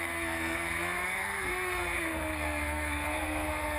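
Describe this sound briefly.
BMW S1000RR's inline-four racing engine running hard at high revs, with steady wind rush.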